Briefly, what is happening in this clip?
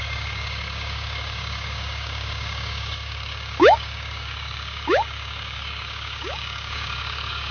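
Eicher 551 tractor's diesel engine running steadily as it pulls a rotary tiller through the field, an even drone.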